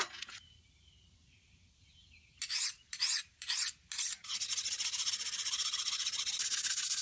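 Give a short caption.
Propane torch flame running steadily into a small firebrick forge, heating a knife blade.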